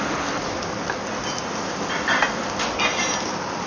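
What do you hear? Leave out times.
Light ticks and taps of a chef's knife on a wooden chopping board as morels are cut.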